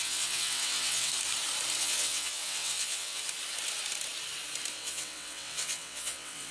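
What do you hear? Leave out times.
KATO N-scale model electric train running on the layout track.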